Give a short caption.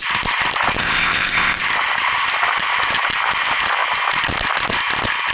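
Folded paper pages of a small handmade photo book being handled and pressed together: scattered small paper clicks and crackles.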